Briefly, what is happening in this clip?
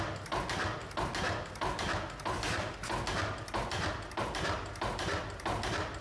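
Crossley single-cylinder stationary gas engine running at a steady speed.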